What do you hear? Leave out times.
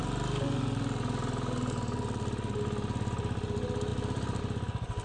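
Motorcycle engine running at low revs on a rough dirt track, a rapid low pulsing of its firing strokes.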